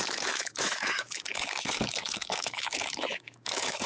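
Clear plastic packaging crinkling and crackling close to the microphone as it is handled and opened by hand, with a short break about three and a half seconds in.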